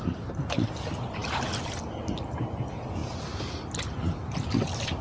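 Rowboat being rowed through calm water: oars dipping, with faint water trickling and small splashes and clicks scattered through the strokes.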